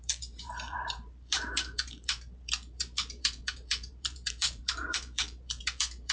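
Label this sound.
computer keyboard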